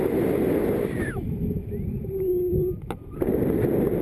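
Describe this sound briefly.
Wind rushing over the paraglider pilot's action-camera microphone in flight.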